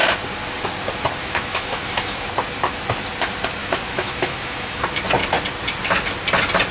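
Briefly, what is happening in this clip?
A dry, scuffed-up flat watercolour brush, its hairs splayed, dabbing lightly and repeatedly on paper to stipple leaves.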